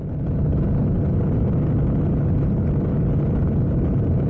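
Motorcycle riding along a paved road: steady engine drone mixed with wind rush over the bike-mounted camera, fading in over the first half second.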